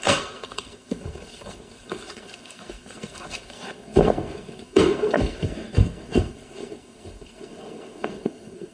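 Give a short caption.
Cardboard shipping case being opened and handled: tape and cardboard tearing and rustling, with several sharp knocks and thumps as the case is moved.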